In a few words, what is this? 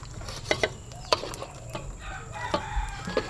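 chicken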